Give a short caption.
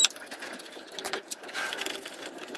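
Clicks, scrapes and rattles of an electric fan's plastic blade, wire guard and motor housing being taken apart by hand and with pliers.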